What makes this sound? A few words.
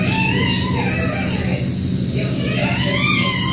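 cat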